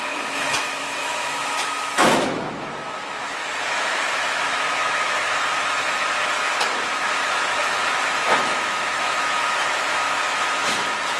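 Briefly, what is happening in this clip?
Front-loader garbage truck running steadily, its engine hum carrying a steady high-pitched whine.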